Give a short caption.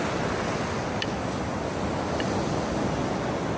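Steady wash of surf breaking on a sandy beach.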